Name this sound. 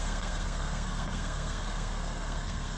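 diesel locomotive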